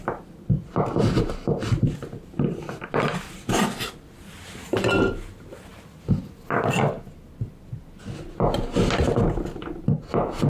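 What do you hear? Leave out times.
Kitchen knife chopping a chocolate bar on a wooden cutting board.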